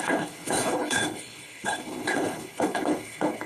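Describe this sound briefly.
Metal spoon stirring thick tomato masala in a metal cooking pot, clinking and scraping against the pot's sides and bottom in irregular strokes.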